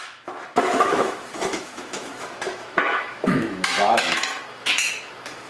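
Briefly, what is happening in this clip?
Sheet steel panels clanking and knocking as they are handled, with several short runs of a cordless drill boring holes through thin sheet steel.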